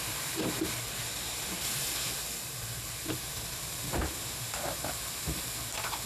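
Chopped onion, flaked fish and green bell pepper frying in oil in an aluminium pan, a steady sizzle. A couple of sharp clicks come about half a second in, and a duller thump about halfway.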